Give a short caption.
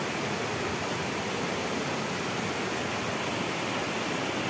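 Rain-swollen water cascading down over rock slabs and boulders: a steady, unbroken rush of white water.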